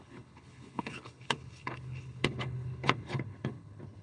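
Plastic clicks and scraping as a clip remover tool and gloved fingers work at a plastic push clip in a car's plastic cowl cover, with sharp clicks at irregular intervals. A low steady hum sits underneath in the second half.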